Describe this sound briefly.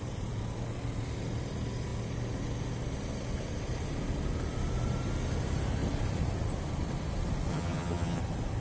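Riding a motorcycle through city traffic.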